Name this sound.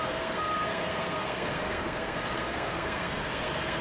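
jet engine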